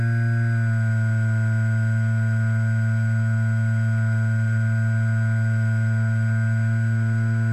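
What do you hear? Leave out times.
HobbyZone Super Cub RC plane's electric motor and propeller running in flight, close to an onboard camera.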